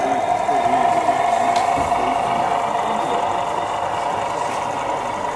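O gauge model diesel switcher locomotive with sound, giving a steady diesel-engine drone that eases slightly after about two seconds.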